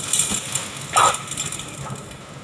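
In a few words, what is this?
sizzling water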